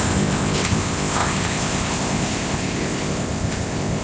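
An engine running steadily with a low, even hum, under a constant rushing noise.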